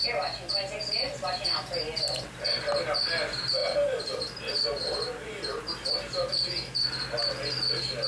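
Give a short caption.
Feeder crickets chirping: a high, rapid chirp repeated over and over without a break.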